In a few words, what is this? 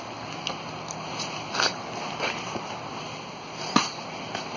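practice spear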